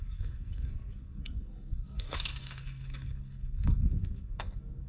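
Wind rumbling on the microphone, with the whir and a few sharp clicks of a fishing reel as a spinnerbait is cranked back in.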